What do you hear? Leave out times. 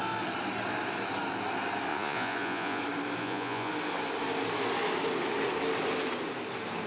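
A field of dirt-track stock cars racing, their V8 engines running hard together under throttle.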